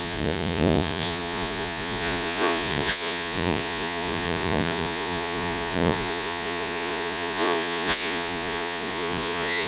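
Steady mechanical hum at a batting cage, with two sharp knocks about five seconds apart from baseballs striking during batting practice.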